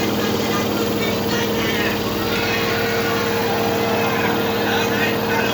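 LG direct-drive washing machine spinning at a steady speed. It gives an even running hum with two constant pitched tones over a broad whooshing noise.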